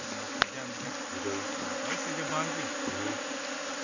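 A swarm of bees buzzing close by, the hum of many wings wavering up and down in pitch as they fly about. A single sharp click comes about half a second in.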